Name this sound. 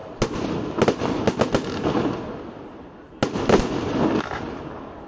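fireworks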